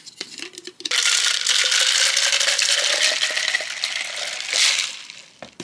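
Iced americano with its ice poured from a plastic cup into a plastic shaker bottle: a loud rush of liquid for about four seconds, its pitch slowly rising as the bottle fills. Before the pour come a few clicks and rattles of ice and plastic.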